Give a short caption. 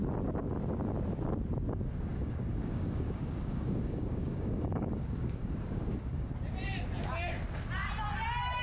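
Wind buffeting the microphone with a loud, steady rumble as a downhill bicycle speeds down a village path.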